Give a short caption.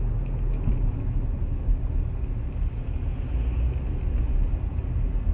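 Steady low rumble of a moving car's engine and tyres on the road, picked up by a dashcam inside the cabin.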